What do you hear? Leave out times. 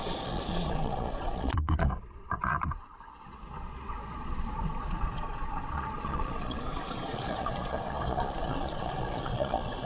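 Underwater ambience picked up by a diver's camera: a steady rushing hiss.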